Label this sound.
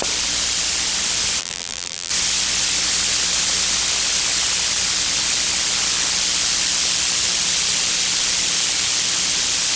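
background noise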